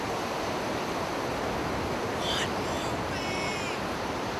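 Ocean surf breaking and washing onto the beach, a steady rush. About two and a half to four seconds in, a short high cry sounds over it.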